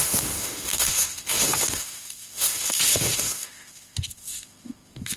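Dry pine needles, twigs and forest litter crackling and rustling as a gloved hand works through them around sheep polypore mushrooms. The crackles come in short clusters and stop a little under four seconds in.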